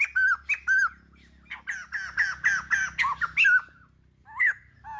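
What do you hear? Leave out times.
White-crested laughingthrush singing loudly.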